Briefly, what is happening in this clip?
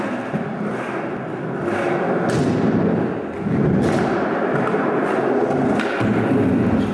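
Skateboard wheels rolling over the floor and a wooden manual pad, with repeated sharp clacks of tail pops, flip tricks and board landings on the wood.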